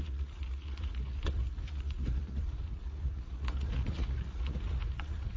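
Mountain bike riding down a dirt trail: steady wind rumble on the microphone and tyre noise, with a few sharp knocks and rattles from bumps in the trail. A brief high squeak comes near the end.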